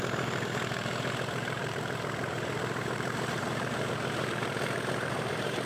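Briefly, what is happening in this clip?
Class 37 diesel locomotive's English Electric 12CSVT V12 engine working hard under power, the 'thrash' of a train being hauled.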